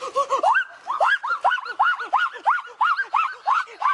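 A duck quacking in a fast, even series of harsh calls, about four a second, starting about half a second in: alarm calls from a bird being chased and grabbed.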